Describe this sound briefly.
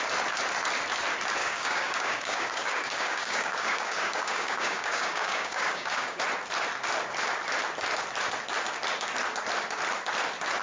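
Audience applauding an award presentation in a hall.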